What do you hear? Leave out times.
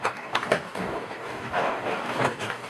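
Paper slips and the fabric of a shoulder bag rustling as a hand rummages inside it, with several sharp clicks and knocks.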